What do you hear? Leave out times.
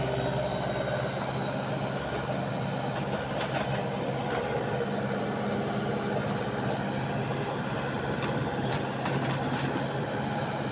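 Diesel engine of a Manitou backhoe loader running steadily under load while the machine is stuck in deep mud and working its bucket and arm to free itself.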